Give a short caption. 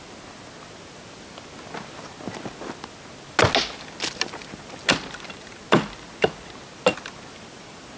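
Hatchet chopping the dead, leafless branches of a fallen tree.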